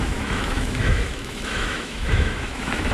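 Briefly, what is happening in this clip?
Mountain bike descending a rough trail, heard through an action camera: wind rushing over the microphone and tyres running over dirt and rocks, with frequent short knocks and rattles from the bike.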